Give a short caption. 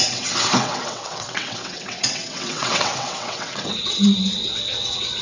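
A metal spatula stirring chicken-and-potato curry in a metal kadai, with irregular scrapes and clanks against the pan.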